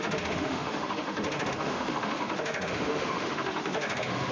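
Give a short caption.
Ford 3600 tractor's three-cylinder engine idling steadily with an even, rhythmic chug.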